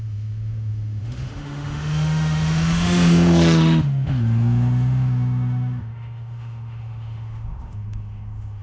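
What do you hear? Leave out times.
2008 Mitsubishi Lancer Evolution X rally car's turbocharged four-cylinder engine at high revs, approaching and passing at speed on a snow-covered stage, with a loud hiss of tyres and thrown snow as it nears.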